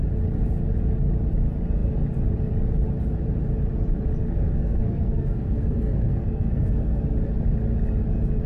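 Steady engine and road rumble of a vintage Volkswagen Beetle driving along at an even speed.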